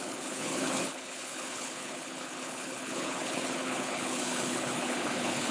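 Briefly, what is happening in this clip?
Dump truck's diesel engine revved to drive the hydraulic hoist as the bed tips up, with a steady whine, while a load of crusher rock slides out of the bed onto the pile in a continuous rushing rumble.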